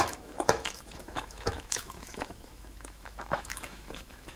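Close-miked chewing of soft, slippery, gelatinous food: wet mouth smacks and clicks, at irregular moments, growing sparser in the second half.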